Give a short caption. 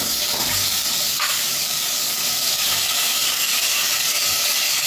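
Curry pork sizzling in a hot stainless steel pot on a gas burner as water is poured in from a bowl.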